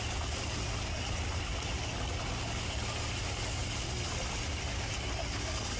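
Steady outdoor background noise: a constant low rumble with an even hiss over it, and no distinct calls or events.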